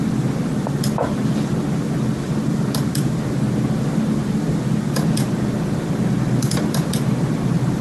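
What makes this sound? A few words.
computer mouse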